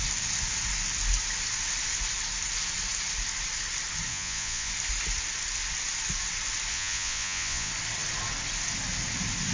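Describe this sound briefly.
Heavy rain pouring steadily in a strong thunderstorm.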